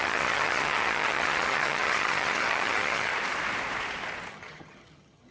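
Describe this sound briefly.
Theatre audience applauding.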